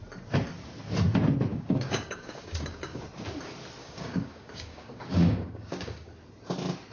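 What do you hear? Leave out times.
Irregular knocks, bangs and clatters of objects being knocked about in a small room.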